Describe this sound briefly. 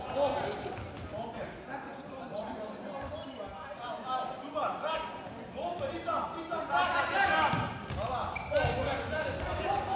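Players' voices calling out in a large, echoing sports hall, mixed with the thuds of a futsal ball being kicked and bouncing on the wooden floor.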